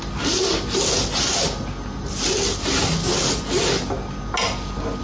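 A small roller loaded with hot beeswax rubbing back and forth over a plastic beehive foundation sheet, in two runs of three or four quick strokes. A sharp click follows near the end.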